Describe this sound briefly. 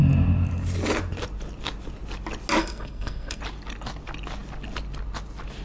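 Close-mouthed chewing of a last mouthful of yeolmu bibimbap with crunchy young-radish kimchi: many small wet clicks and crunches.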